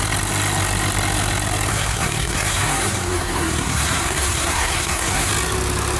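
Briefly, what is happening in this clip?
Diesel engines of two tractors, a Swaraj 855 FE and an Eicher 557, running under load as they try to pull a stuck, straw-laden trolley out of the mud; the engine note rises and falls several times.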